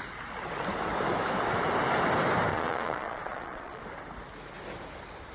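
Small sea wave washing up a pebble beach. The surf swells to its loudest about two seconds in, then fades as the water draws back.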